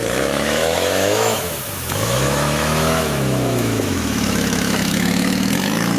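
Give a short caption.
Off-road 4x4's engine revving up and easing off again several times.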